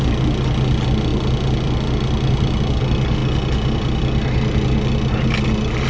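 Boat engine idling steadily: an even, low hum with no change in speed.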